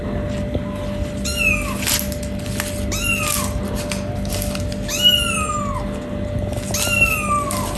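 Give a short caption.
Four-week-old kitten meowing over and over.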